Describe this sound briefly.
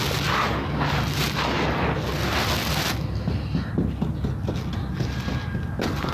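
Hands raking and pressing through dry, gritty sand-cement, a crunchy rasp in repeated strokes.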